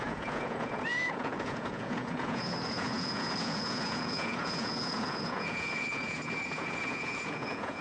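Rolling Thunder wooden roller coaster train running fast on its wooden track, a steady loud rumble and clatter. From about two and a half seconds in there are long high-pitched squeals from the steel wheels on the rails as the train rounds a curve, with a lower squeal later on.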